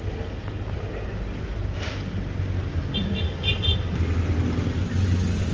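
Steady low hum of a running engine, with a few short high tones a little after two and a half seconds in.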